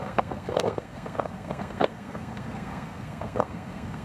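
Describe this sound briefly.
Steady low rumble of the waterfall and river.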